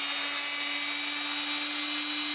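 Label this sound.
rotary tool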